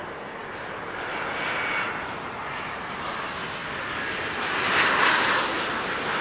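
Mitsubishi CRJ-702ER regional jet flaring to land, the hiss and faint whine of its two rear-mounted turbofan engines growing louder as it comes close, loudest about two-thirds of the way through.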